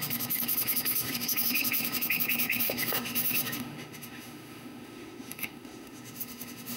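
Felt-tip marker scratching in quick back-and-forth strokes, colouring in a paper plate. The strokes are faint and stop about halfway through.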